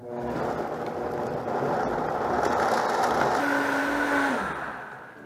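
High-powered countertop blender running hard, pulverizing a thick cashew curry sauce with whole lemon and peel into a smooth cream. It starts abruptly, and near the end the motor's pitch drops and the sound fades as it winds down.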